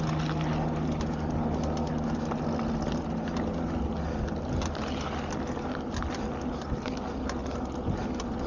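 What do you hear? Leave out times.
Mountain bike rolling down a dirt forest trail: steady tyre and wind rumble on the helmet camera's microphone, with the bike's frame and chain rattling and clicking over bumps and roots.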